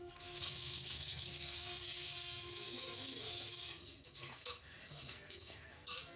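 Tap water running into a steel pot of raw rice for about three and a half seconds, then a hand swishing and rubbing the rice in the water: washing rice before cooking it, with light knocks against the pot.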